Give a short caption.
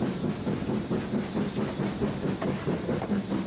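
BR Standard Class 4 2-6-4T steam locomotive 80080 working hard, its two cylinders giving a steady rhythm of exhaust beats at the chimney.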